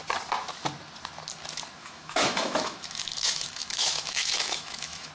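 Trading card pack wrapper crinkling and tearing as a pack of basketball cards is pulled from its box and opened by hand, in irregular crackles, loudest about two seconds in.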